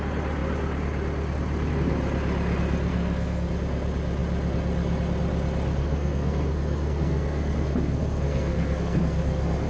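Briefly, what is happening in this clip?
John Deere 450 crawler loader's engine running steadily while its backhoe hydraulics are worked.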